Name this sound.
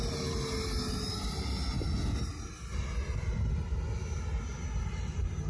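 RC jet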